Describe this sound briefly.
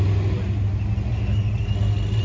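Engines of vintage American cars running at low speed as they pull away one after the other, a deep steady exhaust rumble that slowly fades.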